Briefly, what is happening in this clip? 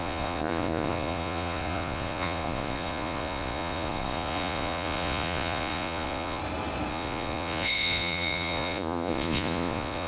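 Lock forming machine running with a steady mechanical hum as a sheet of steel is rolled through its forming rollers.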